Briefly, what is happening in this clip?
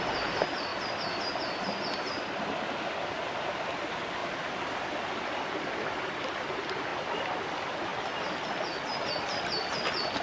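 Shallow snowmelt stream running over stones and pebbles, a steady rush of water.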